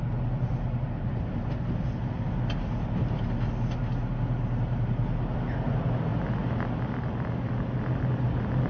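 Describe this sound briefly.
Semi-truck tractor's diesel engine running steadily while it drives slowly along the road, heard inside the cab with road noise.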